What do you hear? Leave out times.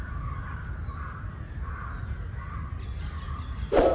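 Birds chirping and calling over a steady low rumble.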